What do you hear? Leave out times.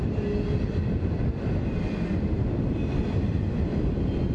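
Intermodal freight train passing at steady speed, its loaded trailer and double-stack container cars rolling by: the continuous, even noise of steel wheels on rail.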